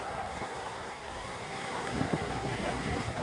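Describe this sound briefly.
Ocean surf breaking and washing up the beach, a steady rush of water.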